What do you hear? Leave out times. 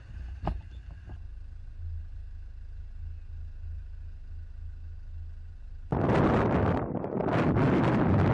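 A forklift truck's engine running at a C-130 Hercules's cargo ramp.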